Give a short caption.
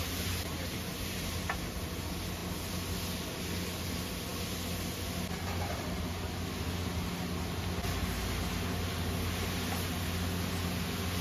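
Steady roadside street noise with a low continuous hum underneath and no distinct events.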